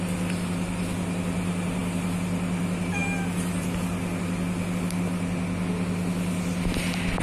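Steady low hum, with a faint short pitched call about three seconds in. Near the end come a few sharp clicks, the last one the loudest sound.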